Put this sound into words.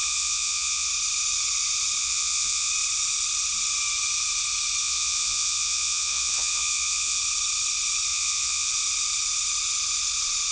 Soundscapes > Nature
Cicadas in Erawan Forest, Thailand (Feb 25, 2019)
Recording of intense cicada chorus in the forest of Erawan, Thailand. High-pitched insect sounds.